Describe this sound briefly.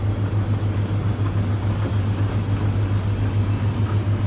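A steady low machine hum that holds constant throughout.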